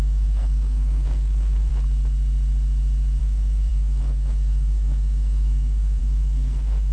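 Steady low electrical hum, the loudest sound throughout, with a few faint clicks.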